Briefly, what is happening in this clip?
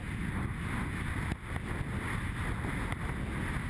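Wind rushing over a ski helmet camera's microphone during a powder ski descent, mixed with the skis swishing through snow.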